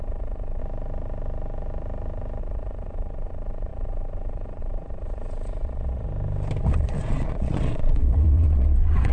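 Steady hum of a car's engine idling, heard inside the cabin. A sharp click comes about six and a half seconds in, then a louder low rumble of the phone being handled builds over the last two seconds.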